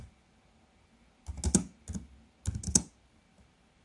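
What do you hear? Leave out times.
Typing on a computer keyboard: faint key clicks in short quick runs with pauses between.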